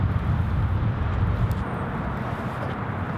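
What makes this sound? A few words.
outdoor ambience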